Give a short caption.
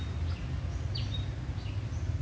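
A small bird chirping over and over, short high notes often in quick pairs, over a steady low background rumble.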